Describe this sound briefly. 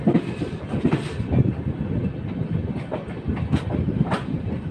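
Passenger train wheels rolling on the track, heard from an open coach doorway: a steady rumble with irregular clicks and clacks as the wheels run over rail joints and points.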